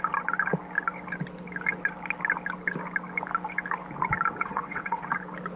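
Stream water trickling, heard through an underwater GoPro: dense, irregular faint pops and ticks over a steady low hum.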